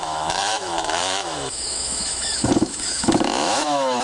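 A motor vehicle's engine being revved hard, its pitch rising and falling again and again. Two short, much louder spells come a little past the middle, and near the end the revs go up and down in quick succession.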